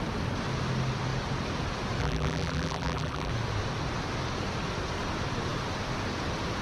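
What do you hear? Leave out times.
Steady rush of shallow, fast-flowing stream water tumbling over rocks and a small cascade.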